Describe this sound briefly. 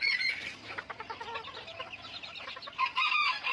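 Roosters crowing and chickens clucking.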